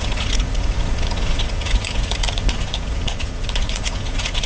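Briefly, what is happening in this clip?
Computer keyboard typing, irregular key clicks in quick runs, over a loud steady low hum.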